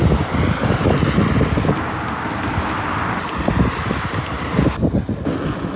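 Wind buffeting the microphone during a bicycle ride, an even rushing hiss with irregular low rumbles; the hiss drops off briefly about four and a half seconds in.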